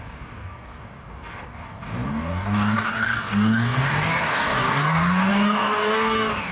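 Mazda RX-8's rotary engine revving up and down as the car drifts, with tyres squealing on the asphalt. It is quieter at first, picks up about two seconds in, is loudest in the middle, and eases off near the end.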